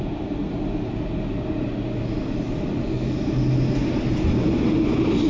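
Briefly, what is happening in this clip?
Athens Metro train running, heard from inside the carriage.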